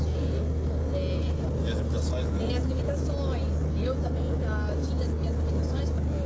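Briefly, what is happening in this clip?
Steady low drone of a Volkswagen Kombi's engine and road noise, heard from inside the cabin while it drives along, with voices talking over it now and then.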